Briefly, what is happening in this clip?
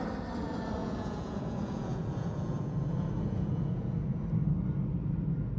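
Jet airliner passing overhead and climbing away.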